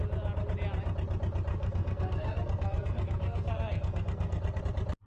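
A boat engine running steadily with a rapid, even beat and a strong low rumble, with voices talking over it. The sound cuts off suddenly about five seconds in, and a quieter engine-like hum follows.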